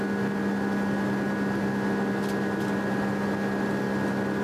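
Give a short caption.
Boeing 757-200's turbofan engines heard from inside the cabin over the wing during the climb after takeoff: a loud, steady drone with a strong low hum and fainter higher whining tones over a rush of air.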